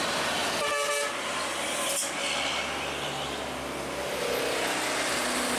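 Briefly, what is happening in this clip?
Road traffic of heavy trucks and a bus passing close by, their diesel engines running, with tyre noise.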